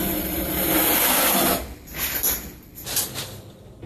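Steel notched trowel scraping through wet thin-set mortar on a wall, combing it into ridges. One long stroke grows louder for almost two seconds, then a few shorter scrapes and a sharp click near the end.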